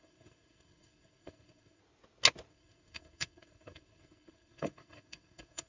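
Scattered faint clicks and taps of an Allen key and small bolts being handled against the throttle body as the bolts are started. The loudest tap comes about two and a half seconds in.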